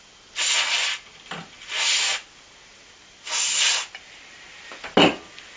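Aerosol carburettor cleaner sprayed in three short hissing bursts onto the sticky shaft of a dehumidifier fan motor, to clean it. A single sharp knock follows near the end.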